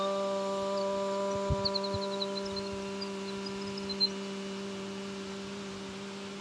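A low steady ringing tone with a few overtones, slowly dying away, with a few faint bird chirps.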